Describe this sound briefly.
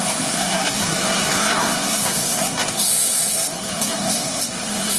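Circular sawmill running, driven by a steam traction engine: a steady mechanical hum with held tones and hiss as the carriage carries a large log past the saw.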